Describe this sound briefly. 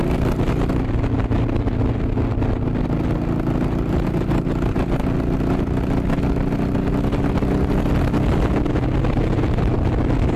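Harley-Davidson Sportster Iron 883's V-twin engine pulling on the road, its pitch climbing steadily.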